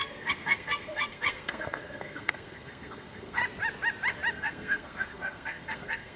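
Plains zebra barking: a rapid run of high, yelping calls, about four a second, for two seconds. A second run follows after a pause of about two seconds.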